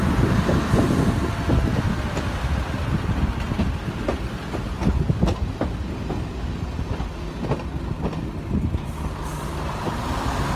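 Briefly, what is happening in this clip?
Class 121 'bubble car' diesel railcar's underfloor diesel engines working as it pulls away and gathers speed, heard from an open window, with the wheels clicking over rail joints and points.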